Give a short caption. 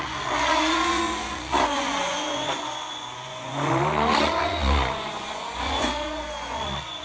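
Mikado Logo 690 SX electric RC helicopter, with a Scorpion motor and 693 mm Edge main blades.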